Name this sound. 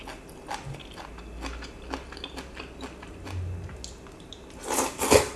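eating noodles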